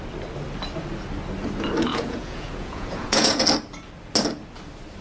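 Poker chips and cards handled on a card table: a rustle, then a loud clatter of chips a little past three seconds in and a single sharp clack about a second later.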